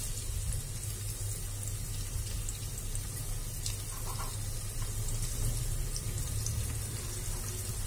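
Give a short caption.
Sliced onions sizzling in hot oil in a pressure cooker: a steady high hiss.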